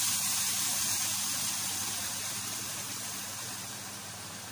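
Water pouring in a steady stream into a pan of browned chicken and spices, a steady hiss that slowly fades.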